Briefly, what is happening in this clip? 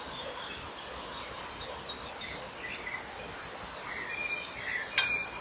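Steady low rumble and hiss from a microphone in a kingfisher nest burrow.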